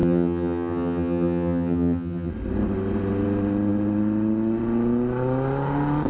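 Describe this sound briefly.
2021 Kawasaki ZX-10R's inline-four engine through an SC-Project aftermarket exhaust, loud, pulling through the gears in traffic.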